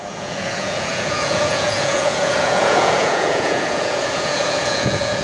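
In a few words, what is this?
freight train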